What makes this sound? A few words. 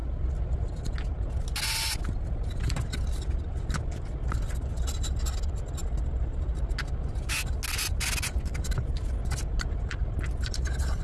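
rotary tool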